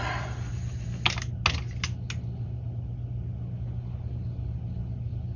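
Cassette deck transport running with a steady low hum, and a quick run of four light clicks from the handled mechanism about a second in.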